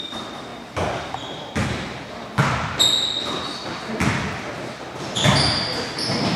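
A basketball dribbled and bounced on a hardwood gym floor, with irregular bounces that echo in the large hall. Sneakers squeak on the wood a little after the middle and again near the end.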